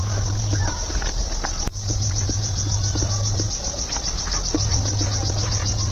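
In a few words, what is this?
insects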